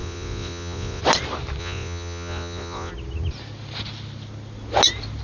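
Two golf drivers striking balls off the tee, each a single sharp crack, about four seconds apart; the second is a little louder.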